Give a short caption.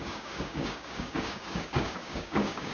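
A man jumping on a leather couch.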